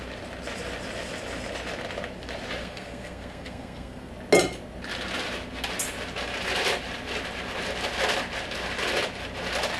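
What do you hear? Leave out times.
Dehydrated spaghetti being crushed by hand in a bowl: dry pieces crunching and rattling against the bowl over a steady low hum.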